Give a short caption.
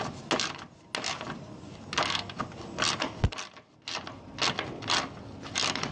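Hand ratchet and socket turning a nut on a Honda Civic's radiator mounting bracket.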